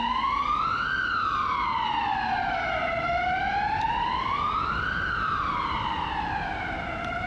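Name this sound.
ambulance siren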